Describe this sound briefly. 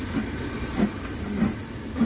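Steam train with a rake of mineral wagons rolling across a railway bridge: a steady rumble and hiss.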